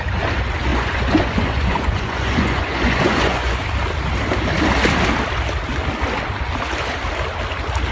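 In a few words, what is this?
waves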